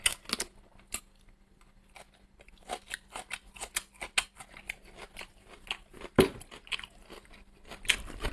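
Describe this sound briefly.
Close-up chewing and mouth sounds of a man eating, with crunching as he eats a forkful of cabbage salad.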